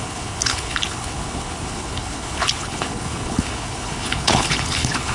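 Footsteps of walking boots on a wet, muddy sandy track: scattered soft steps, with one sharper step about four seconds in.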